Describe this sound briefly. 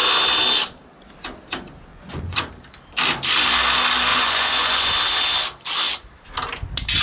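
Power drill driving screws out of the engine-lid brackets.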